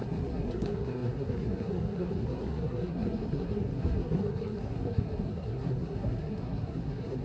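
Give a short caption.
Wind rushing over a bike-mounted Cycliq camera's microphone, with tyre and road noise.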